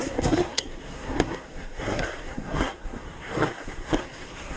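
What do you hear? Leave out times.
Crushed matcha ice crunched and chewed in the mouth, close to the microphone.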